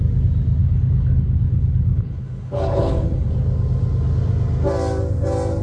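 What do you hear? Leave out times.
Two BNSF GE diesel-electric freight locomotives, an ES44C4 leading and a C44-9W trailing, approach and pass with a steady low engine drone.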